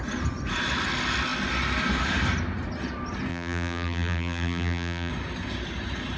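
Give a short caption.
Steady low rumble of city traffic.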